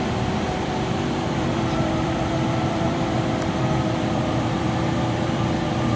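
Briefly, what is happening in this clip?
Steady hum of machinery in a machine shop: fan-like running noise with a few steady tones over it, as from a powered-up CNC machine's cooling fans and pumps.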